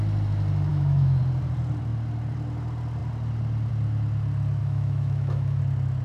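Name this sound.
car exhaust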